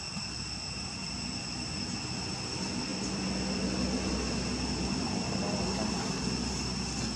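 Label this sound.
vehicle engine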